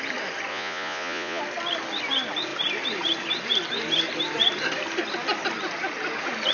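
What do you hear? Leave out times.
Outdoor background chatter of many people.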